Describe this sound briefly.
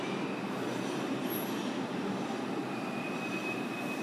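R142 subway train pulling into the station and braking to a stop.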